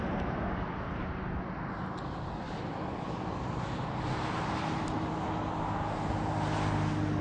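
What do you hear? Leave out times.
A vehicle driving steadily.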